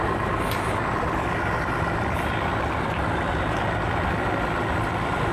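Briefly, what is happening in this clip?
Outboard boat motors idling with a steady drone as boats maneuver at low speed near the ramp.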